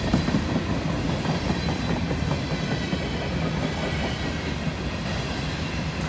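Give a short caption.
Freight train of tank cars and covered hoppers rolling past close by: a steady rumble of steel wheels on rail with clickety-clack over the rail joints, swelling and easing in loudness a few times.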